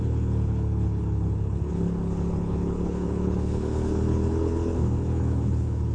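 2006 Ducati Monster 620's air-cooled L-twin engine running steadily on the move, its note drifting gently down and then up, with two brief changes about one and a half and four and a half seconds in.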